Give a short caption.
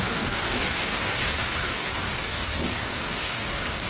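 Thunderstorm.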